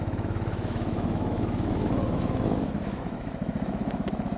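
Husky mini snowmobile's engine running as the machine drives through snow, with a steady rapid firing pulse; the engine note drops briefly about three seconds in and then picks back up.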